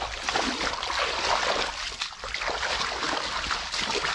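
Feet splashing and sloshing through shallow muddy water and mud, irregular steps.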